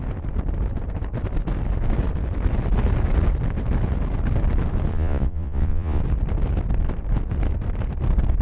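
Wind buffeting the microphone held out of a moving passenger train's open window, over the low rumble of the train running along the track. The noise is loud and gusty throughout.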